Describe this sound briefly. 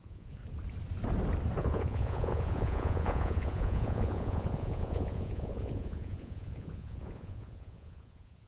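Thunderstorm sound.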